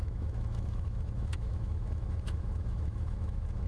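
Cessna T-41's 210 hp piston engine and constant-speed propeller running steadily at low taxi power, heard as a loud, even low drone inside the cockpit. Two faint clicks come about a second and a half and two and a half seconds in.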